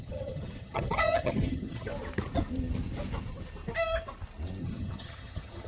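Chickens clucking, with two loud calls standing out, one about a second in and one about four seconds in, and softer short clucks between them.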